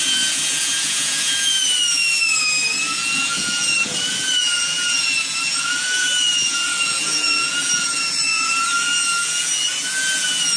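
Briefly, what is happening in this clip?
Electric power tool working wood: a high-pitched motor whine whose pitch wavers as the load changes.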